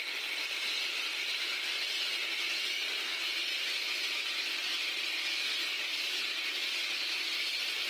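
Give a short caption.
Steam and hot water blowing out of a wood-fired steam boiler's pipe into a plastic bucket: a loud, steady hiss that does not let up.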